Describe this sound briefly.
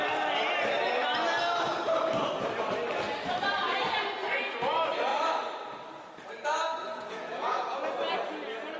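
A group of people talking and calling out over one another, the voices echoing in a large sports hall.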